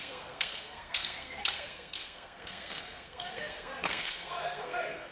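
Steel longswords clashing blade on blade in a rapid series of about nine sharp, ringing strikes, roughly two a second, during a fencing exchange. Voices call out in the later part.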